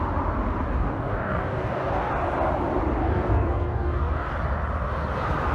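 Steady jet engine noise from an airliner on the runway, mixed with a van driving past close by; a low rumble grows stronger near the end.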